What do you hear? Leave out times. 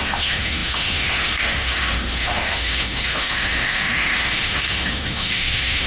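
Water from a handheld shower head spraying and splashing over a wet dog's coat and streaming off it, with many small splashes throughout.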